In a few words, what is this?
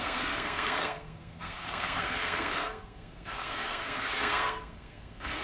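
percussion instrument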